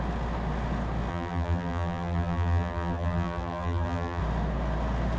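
Steady running noise inside a moving electric train: wheels rolling on the rails and the car's low hum, with no sudden knocks or changes.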